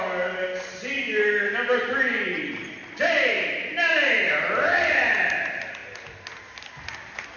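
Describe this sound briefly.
A public-address announcer's amplified voice echoing through a gymnasium, calling out in long, drawn-out swooping phrases with short pauses between them.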